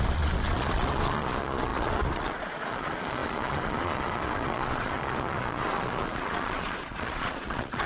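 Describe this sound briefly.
Skis hissing and scraping over packed snow during a downhill run, with wind rushing over the microphone. The noise swells and fades with the turns and drops away briefly a few times.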